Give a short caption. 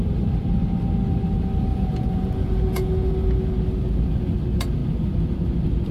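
Airbus A320 cabin noise during taxi, heard from a window seat over the wing: the jet engines run at low power as a steady low rumble.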